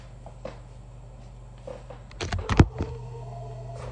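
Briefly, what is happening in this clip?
Handling noise from a phone being moved and set back down on a desk: scattered light knocks and taps.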